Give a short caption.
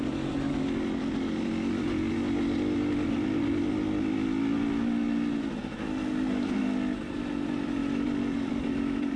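KTM 300 XC-W two-stroke dirt bike engine under way at trail speed.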